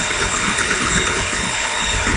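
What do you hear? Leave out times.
Electric hand mixer running at a steady speed with a constant motor whine, its beaters whisking eggs and caster sugar in a glass bowl, with a few ticks of the beaters against the glass early on.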